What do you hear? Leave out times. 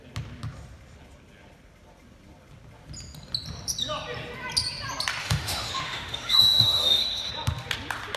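Basketball game sounds in a gym.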